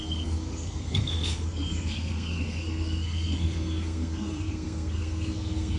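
Birds chirping repeatedly in short calls over a steady low hum.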